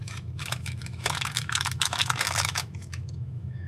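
Thin metallized plastic pouch crinkling and tearing as it is ripped open and the part pulled out: a dense crackle for about two seconds that tapers off near the end.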